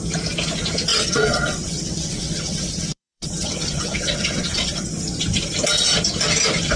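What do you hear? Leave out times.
Water running and splashing in a kitchen sink.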